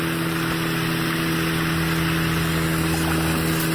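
Steady hiss with a low, even hum underneath, unchanging throughout; the splash of the fish striking the lure is not heard.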